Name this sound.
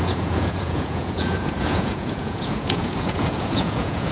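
car, bird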